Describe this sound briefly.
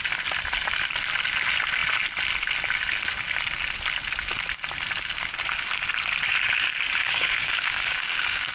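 Chicken pieces deep-frying in hot oil in an aluminium pan over a wood campfire: a steady sizzle peppered with fine crackles and spits.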